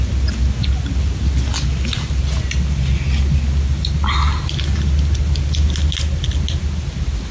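Grilled crab shells being cracked apart by hand and chewed: a run of sharp crackles and crunches, busiest from about five to seven seconds in, over a steady low rumble.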